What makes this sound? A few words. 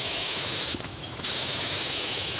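spray gun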